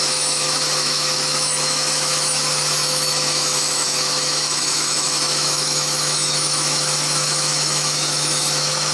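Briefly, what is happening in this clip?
A router on a lathe's copying carriage mills a turning wooden blank into a cylinder.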